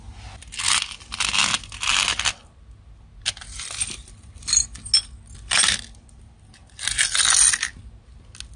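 Shattered phone glass and debris crackling and scraping on paving stones as they are handled, in several short bursts, with one sharp clack in the middle as a cracked iPhone is set down on the stone.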